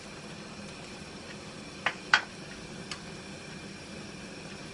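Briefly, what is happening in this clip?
Kitchen cooking sounds around an earthenware pot on a gas stove.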